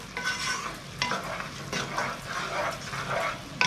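Wooden spatula stirring diced vegetables frying in a pot, repeated scraping swishes over a soft sizzle. The spatula knocks against the pot twice, the louder knock near the end.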